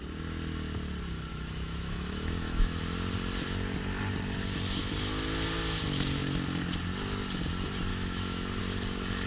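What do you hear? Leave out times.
Off-road trail motorcycle engine running under load, its pitch rising and falling again and again as the throttle opens and closes over rough ground. A few sharp clicks cut through it.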